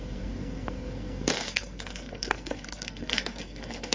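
A thin plastic bag of soybean sprouts crinkling and crackling in irregular bursts as it is handled and its twist tie undone, starting about one and a half seconds in after a steady low hum.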